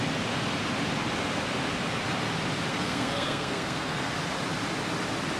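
Heavy ocean surf breaking and washing over the shallows: a loud, steady rush of noise.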